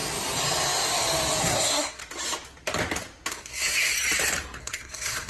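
Cordless drill turning a scissor jack's screw to lower the vehicle, a steady whir that stops about two seconds in. Faint clicks and knocks follow as the drill and jack are handled.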